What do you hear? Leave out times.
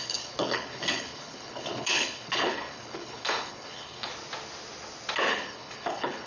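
Reloading tools and press parts being handled on a bench: a string of about twenty irregular sharp metal clicks and knocks.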